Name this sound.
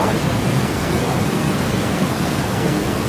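recording hiss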